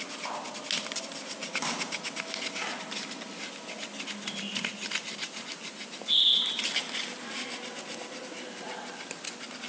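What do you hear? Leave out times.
Wax crayon scratching and rubbing across folded paper in uneven strokes, with paper rustling and scattered light clicks.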